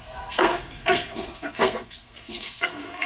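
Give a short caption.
Black spatula scraping and tapping against a frying pan in short, irregular strokes, stirring garlic, ginger and star anise in hot oil.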